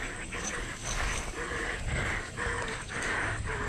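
Mountain bike rolling over a rocky, gravelly dirt trail: tyres crunching on loose stones and the bike rattling over the bumps, with a low rumble and a noise that pulses about twice a second.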